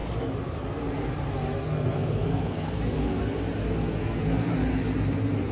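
Race car engines running, a loud steady drone that swells slightly about one and a half seconds in.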